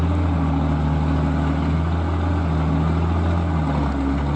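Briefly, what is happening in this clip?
Engine of an old Toyota dump truck pulling a load of stone at low speed: a steady low drone that grows louder as the truck comes closer.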